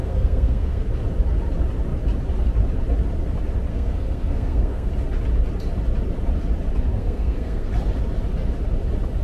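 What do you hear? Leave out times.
Escalator running: a steady low rumble from the moving steps and drive machinery, heard from on board while riding down it, starting abruptly as the steps are boarded.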